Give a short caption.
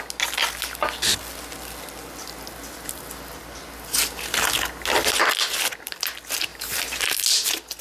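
Thick, ultra-creamy slime being kneaded, folded and pressed by hand, giving runs of sticky clicks and crackles in bursts, with a couple of quieter pauses.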